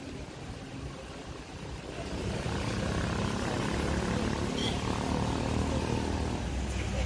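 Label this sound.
vehicle engine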